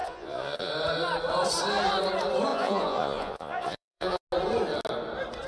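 Several voices chattering and calling over one another in a large hall. The sound cuts out completely twice, briefly, between about three and a half and four and a half seconds in.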